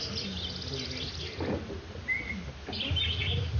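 Small birds chirping in quick high-pitched trills, one run at the start and another about two and a half seconds in, with a single short note between them.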